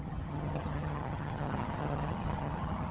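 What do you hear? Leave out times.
Steady wind rushing and rumbling over a bicycle-mounted camera's microphone while riding.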